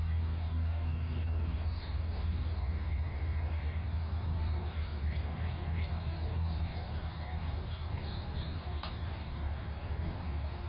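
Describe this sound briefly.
Wild birds chirping and calling.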